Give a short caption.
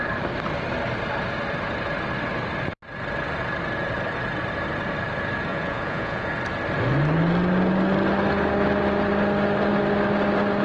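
Electric radiator and condenser cooling fans of a Honda Civic 1.8 running under the hood with the engine on, a steady whir.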